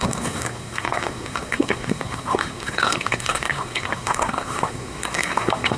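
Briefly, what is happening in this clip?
Bichon Frise dog chewing and biting its food from a ceramic bowl. It is an irregular run of sharp chewing clicks with brief pauses.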